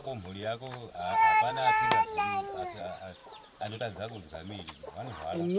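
A man talking in a low voice, with a rooster crowing once over him about a second in: one long held call that drops away at the end.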